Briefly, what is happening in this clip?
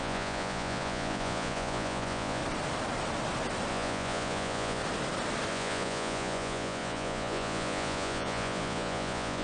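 Ocean surf breaking and washing shoreward in a continuous rushing hiss, swelling slightly as bigger waves break.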